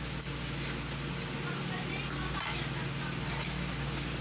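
Metal fork and spoon clinking against a ceramic plate while eating: a few sharp clicks, the loudest about half a second in and another a little past halfway, over a steady low hum.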